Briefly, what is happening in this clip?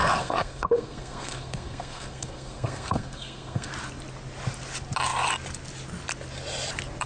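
Fingers scraping wet ginger-garlic paste off a stone grinding slab and into a clay bowl.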